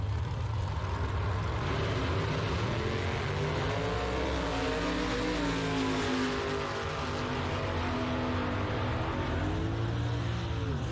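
Two outlaw doorslammer drag cars launching off the line and racing down the strip. A steady engine drone jumps to a loud full-throttle blast about one and a half seconds in, then the engine pitch climbs and falls repeatedly as the cars run away down the track.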